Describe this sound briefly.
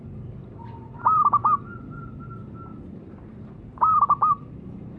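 Zebra dove (perkutut) calls.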